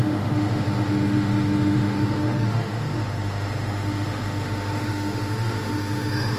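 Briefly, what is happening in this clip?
Whirlpool front-loading washing machine ramping up into a spin.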